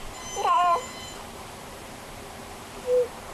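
A baby's short, high-pitched squeal about half a second in, followed near the end by a brief low hum from the same infant.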